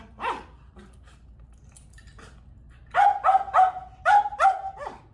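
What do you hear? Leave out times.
Shetland sheepdog barking in short, sharp, high-pitched barks.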